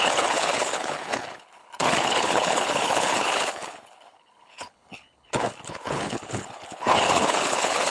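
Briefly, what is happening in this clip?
Onboard sound of a WLToys 144001 1/14-scale electric RC buggy driven hard over loose dirt: a dense buzz of motor and drivetrain whine, chassis rattle and tyres on dirt.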